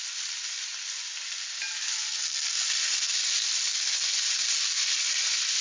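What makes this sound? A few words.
frying onions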